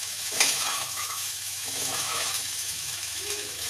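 Rice with potatoes, paneer and peas frying in oil in a pan, sizzling steadily while being stirred, with one sharp knock against the pan about half a second in.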